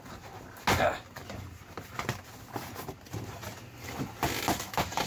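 Cardboard shipping box being ripped open by hand: one loud tear about half a second in, then scattered crackling of the cardboard and a cluster of sharper rips near the end.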